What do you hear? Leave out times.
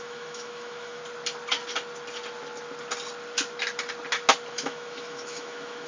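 Scattered light clicks and knocks of things being handled and set down while unpacking, about a dozen.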